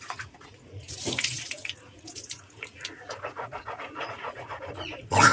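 A woman hawking phlegm up from the back of her throat and spitting. A harsh raspy hawk comes about half a second in, with small wet mouth clicks after it. The loudest hawk comes near the end, just as the spit leaves her mouth.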